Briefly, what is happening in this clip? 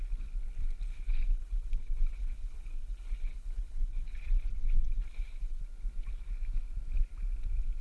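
Water sloshing and splashing as a person wades across a tidal river channel, over a steady low rumble, with scattered knocks.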